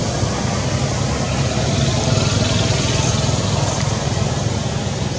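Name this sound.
vehicle engine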